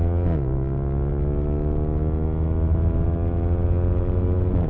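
Yamaha R15 motorcycle engine (155 cc single-cylinder) accelerating hard. The revs climb slowly and the pitch drops sharply at a gear change about half a second in and again near the end.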